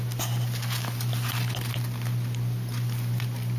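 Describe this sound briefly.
Dwarf hamster scrabbling on a plastic liner and inside a plastic hideout: scattered light clicks and scratches.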